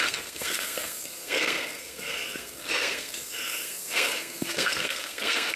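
A paintball player breathing hard close to the microphone, about one breath every second and a half.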